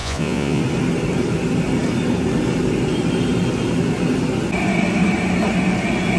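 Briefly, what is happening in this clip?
A huge flat pan of chicken curry bubbling and sizzling hard in oil while a ladle stirs it, over a steady drone and street traffic noise.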